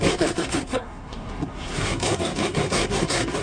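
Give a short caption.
Handsaw cutting across a timber batten in steady, rhythmic back-and-forth strokes, making a series of relief cuts down to a marked depth.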